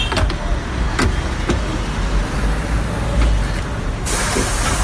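Engine idling with a steady low rumble, with a few light clicks in the first two seconds. A little over four seconds in, a steady hiss comes in over it.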